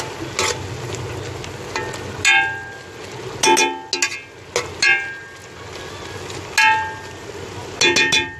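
A metal spoon stirs beef and masala in a metal cooking pot, knocking against the pot's side. There are several sharp clinks that ring briefly, about one every second or so from about two seconds in, with a quick run of clinks near the end.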